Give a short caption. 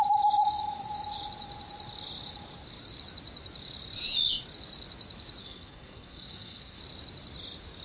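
Spooky haunted-house ambience of owl hoots, held and wavering, over a steady high trill like crickets.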